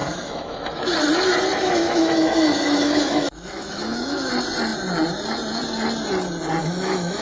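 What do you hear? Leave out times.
Electric motor and gear drive of an MN86K scale RC crawler whining, the pitch rising and falling as the throttle is worked while it crawls through mud.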